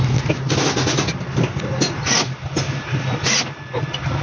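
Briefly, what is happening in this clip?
Cordless drill/driver running in short bursts as it drives screws to fix concealed hinges onto plywood cabinet doors. Several sharp clicks are scattered through it, over a steady low hum.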